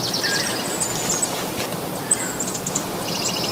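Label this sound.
chickadee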